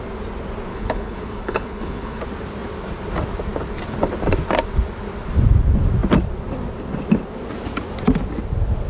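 Honey bees buzzing steadily around an opened hive, with scattered sharp knocks and clicks from hive equipment being handled, several of them about halfway through and a loud one near the end.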